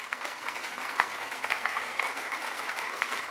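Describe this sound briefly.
Audience applauding.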